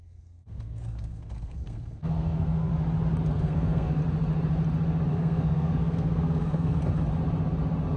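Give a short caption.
Steady running rumble inside a moving vehicle at speed.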